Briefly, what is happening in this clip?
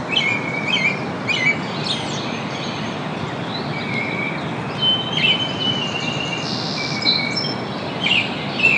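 Songbirds chirping and whistling in short, scattered calls over a faint steady hiss.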